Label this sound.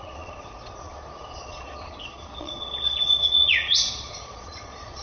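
bird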